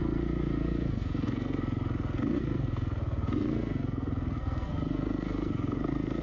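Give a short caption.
KTM EXC enduro dirt bike's single-cylinder four-stroke engine heard from on board, running at low revs with the throttle opening and closing as it picks its way along rough single track. Its pitch keeps rising and falling.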